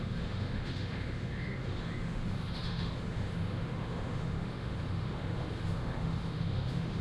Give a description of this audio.
small Town, The sound of birds, traffic sound, Binaural recordings, Sony PCM D100+ Soundman OKM II